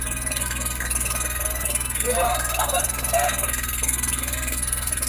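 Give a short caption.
A small boat's motor running steadily at an even pitch as the boat moves along the river.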